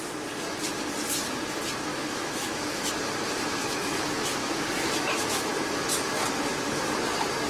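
Steady murmur of an audience crowd, with a few faint clicks scattered through it.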